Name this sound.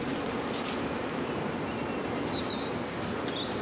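bird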